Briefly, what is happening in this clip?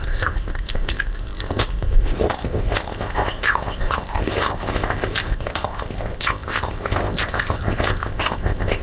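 A person eating into a close microphone: chewing and biting food, with many crisp crunches and wet mouth clicks, irregular and continuous.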